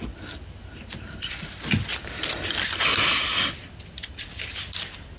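Mostly near silence, with a short scrape about three seconds in and a few light ticks: a blade working a stuck gasket off a carburetor's idle-circuit cover plate.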